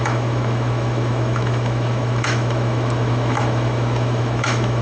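A few sharp, irregularly spaced single clicks from a computer's input devices as the 3D viewport is worked, over a steady low electrical hum.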